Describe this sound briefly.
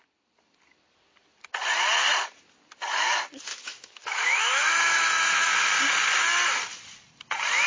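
DeWalt 20V brushless 12-inch battery chainsaw (DCCS620B) cutting a branch.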